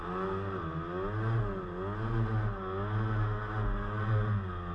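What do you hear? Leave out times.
Outboard motor of a homemade Glen-L Super Spartan hydroplane running at speed.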